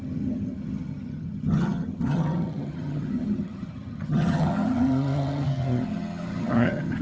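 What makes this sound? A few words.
car engine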